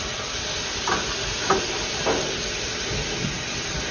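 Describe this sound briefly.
Kitchen tap running a steady stream of water into a bowl of strawberries in a stainless steel sink.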